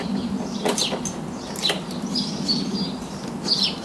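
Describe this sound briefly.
Small birds chirping on and off, mixed with quiet clicks and rustles of hands working on the motorcycle's frame and parts.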